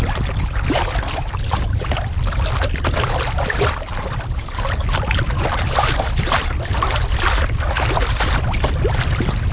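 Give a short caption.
Kayak being paddled on open water: paddle blades splashing and water washing against the hull in an irregular spatter, over a steady low rumble of wind on the microphone.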